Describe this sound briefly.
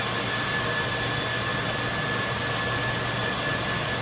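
Rubber extrusion and microwave vulcanization production line running: a steady whir of motors and fans with a constant high whine and a low hum, and a few faint clicks.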